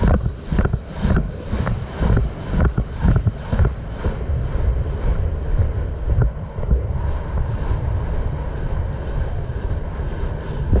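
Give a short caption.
Wind buffeting a rider-mounted action camera's microphone as a racehorse runs on a dirt track.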